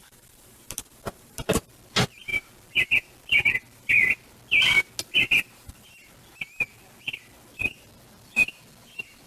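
Short, high chirping calls repeated many times, thickest in the first half, with sharp clicks and knocks among them.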